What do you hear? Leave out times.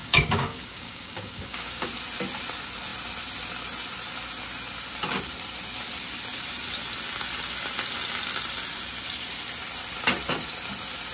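Pieces of seasoned chuck steak searing in a nonstick skillet over a gas flame, a steady sizzle throughout. A handful of sharp clicks and knocks from metal tongs against the pan stand out above it.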